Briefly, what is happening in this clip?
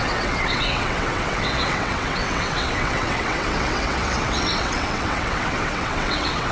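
Wild birds singing and calling, short high chirps repeating throughout.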